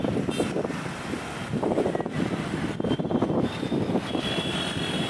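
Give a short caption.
City street traffic: engines of buses, cars and motorcycles running past.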